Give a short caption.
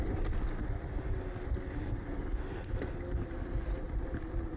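Mountain bike ride heard on a GoPro's microphone: wind buffeting and rolling tyre noise, with occasional sharp clicks and rattles from the bike.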